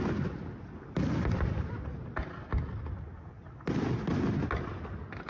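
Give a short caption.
Aerial firework shells bursting in a continuous display.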